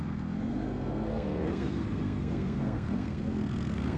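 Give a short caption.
Motocross dirt bike engine revving hard and backing off again and again as it is ridden around the track.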